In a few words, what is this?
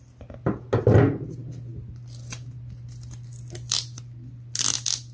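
tape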